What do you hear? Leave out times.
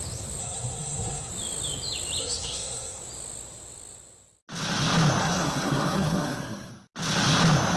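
Outdoor nature ambience.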